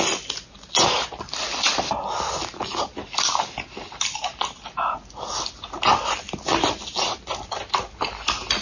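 Close-up, open-mouthed chewing of braised beef-bone meat and tendon: irregular wet smacks, clicks and soft crunches of a man eating. A low steady hum starts near the end.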